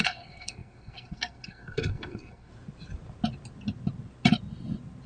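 Small, scattered plastic clicks and light rustling of wires as fingers work a two-pin KK connector onto a circuit-board pin header. The sharpest clicks come about one and a half seconds in and about four seconds in.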